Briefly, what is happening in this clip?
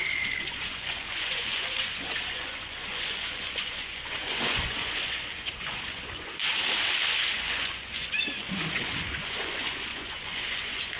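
Dense outdoor chorus of frogs croaking and birds chirping around a waterhole.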